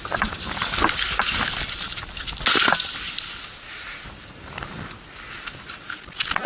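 Footsteps crunching through dry grass and brush, a run of short crisp crunches, with one louder brief rustling swish about two and a half seconds in and two sharp clicks near the end.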